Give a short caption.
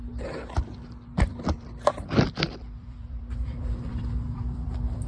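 Handling noise from a phone being set in place on a wooden table.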